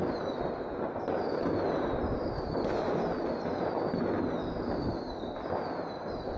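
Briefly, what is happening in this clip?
Many fireworks and firecrackers going off at once, near and far.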